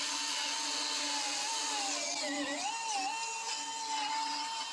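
Milwaukee 14-inch top-handle cordless chainsaw cutting through a large log at full speed: a steady high whine of motor and chain. The pitch sags for a moment about halfway through as the chain bites under load, then recovers, and drops again near the end.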